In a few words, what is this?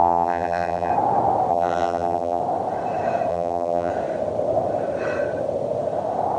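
breathing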